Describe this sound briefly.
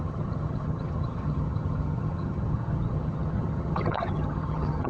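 Water trickling and lapping against a plastic kayak's side as a bass is let go over the edge.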